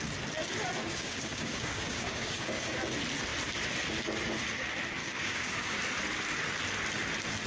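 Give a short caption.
Heavy rain falling steadily on a wet paved street and pavement, making an even, unbroken hiss.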